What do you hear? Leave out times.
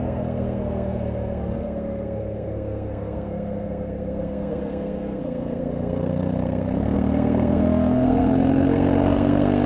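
2023 Honda CRF1100L Africa Twin DCT's 1084 cc parallel-twin engine and exhaust, heard from the rider's seat under hard acceleration.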